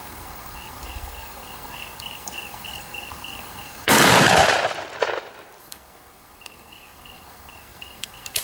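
A Miroku MK70 Sporter 12-gauge over-and-under shotgun fires a single shot of No. 4 shot through a cylinder choke, about three and a half seconds in; the report dies away over about a second.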